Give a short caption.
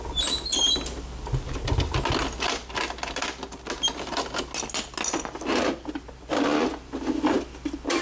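Hard plastic clicking and clattering as Lego bricks and a plastic Bruder toy garbage truck are handled: a quick run of small clicks.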